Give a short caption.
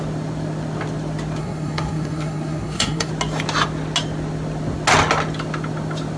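Scattered clicks and knocks of a plastic paddle and stainless steel pot being handled on an electric coil stove, over a steady low hum.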